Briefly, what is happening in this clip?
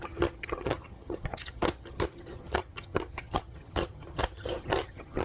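Close-miked eating sounds: crunchy bites and chewing, a dense run of quick crisp clicks that carries on without a break.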